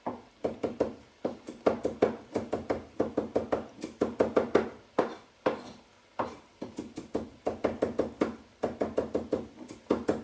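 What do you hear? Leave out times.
Kitchen knife chopping a red chilli on a cutting board.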